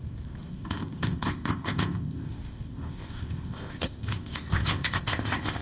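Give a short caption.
A ring of keys jangling as a key is worked into and turned in the brass cylinders of jimmy-proof rim deadlocks and a knob lock. The jingling comes in repeated clusters of sharp metallic clicks, over a steady low hum.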